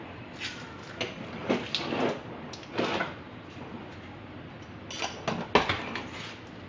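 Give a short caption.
Irregular metal clanks, knocks and scrapes from a bare steel trike frame being lifted, shifted and set over a motorcycle engine.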